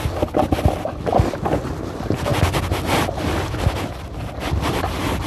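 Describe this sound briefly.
Seawater splashing and sloshing in irregular bursts as hands and a fish plunge into a crate sitting in the shallows, with wind rumbling on the microphone.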